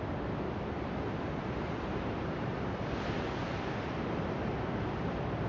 This is a recording from a mirador in the Área costera protegida Punta Curiñanco on a top cliff. Microphones are pointed towards the ocean. I used Sennheiser MS microphones (MKH8050 MKH30) and a Sound Devices 633.
Provincia de Valdivia, Región de Los Ríos, Chile, 24 August